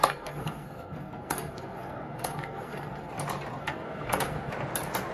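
Tabletop rod hockey game in play: metal rods sliding and spinning, and plastic players and puck clacking, in a run of irregular sharp clicks and knocks.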